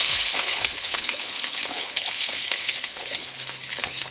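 Chopped bell peppers and onion sliding off a cutting board into a hand-hammered carbon steel wok heated to about 350 degrees: a loud sizzle that starts all at once, then eases, with scattered clicks and scrapes as the pieces land.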